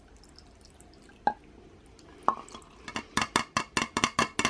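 Last drops of white vinegar dripping from a measuring cup into a glass mason jar. Two single plinks come first, then a quick run of about ten drips or taps, five or six a second, near the end.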